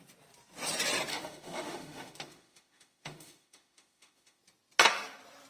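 A metal baking tray scraping as it is slid along the oven rack, a small click, then a sharp metal clack near the end, the loudest sound, as the tray is pulled out or set down.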